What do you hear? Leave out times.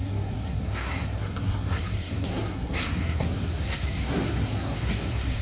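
Dairy milking machinery running with a steady low hum, with irregular metallic clanks and clicks over it.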